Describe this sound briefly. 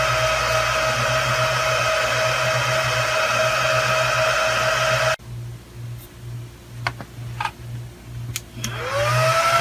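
Cooling fans of a small Supermicro server running at high speed under full CPU load: a steady whine over a hiss.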